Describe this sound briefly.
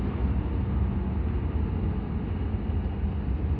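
Steady road and engine rumble of a moving vehicle, heard from on board.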